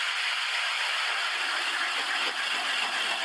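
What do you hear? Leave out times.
Powered ice auger boring a hole through the ice.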